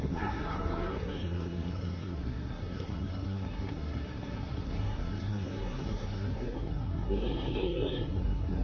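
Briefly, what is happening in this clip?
Flooded-street traffic: a steady rush of vehicles and water, with vehicle horns tooting briefly several times.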